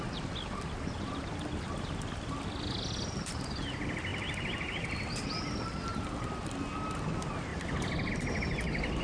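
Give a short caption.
Forest birds singing: chirps and short buzzy trills from several birds, over a steady low rumble.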